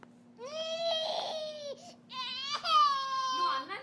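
Toddler crying while eating: two long wails, the first starting about half a second in and the second, louder one starting high and falling in pitch before it breaks off near the end.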